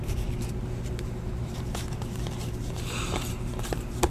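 Trading cards being handled and shuffled by hand: faint sliding and light ticks of card stock, a slightly louder rustle around three seconds in and a sharper tick just past four seconds, over a steady low hum.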